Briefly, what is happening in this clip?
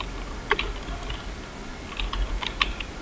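Typing on a computer keyboard.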